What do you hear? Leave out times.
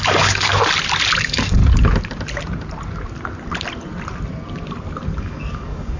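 Water sloshing against the boat hull, with several short splashes.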